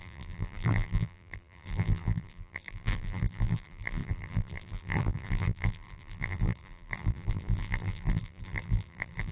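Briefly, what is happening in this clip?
Mountain bike rattling over a rough dirt trail.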